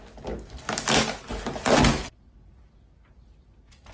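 Cardboard box and plastic packaging being handled as a small water pump is unpacked: rustling, crinkling and scraping, loudest about a second and two seconds in, then cutting off abruptly to near silence.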